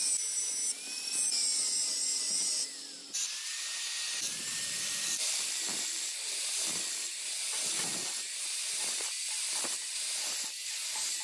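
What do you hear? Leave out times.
Angle grinder grinding the steel splined shaft of a truck's spiral bevel pinion, its whine wavering in pitch as the disc bites.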